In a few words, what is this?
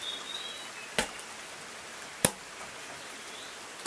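tool strikes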